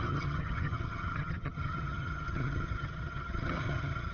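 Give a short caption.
Yamaha 426 dirt bike's four-stroke single-cylinder engine under way on a dirt track, revs rising and falling continuously as the rider throttles on and off.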